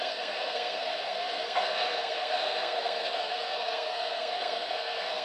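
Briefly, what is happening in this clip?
O-gauge three-rail model train rolling along the track, a steady whirring rumble of metal wheels and motor with a few faint clicks.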